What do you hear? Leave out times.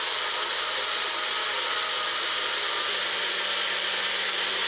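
Ninja personal blender motor running under load, blending a thick spinach and cucumber smoothie.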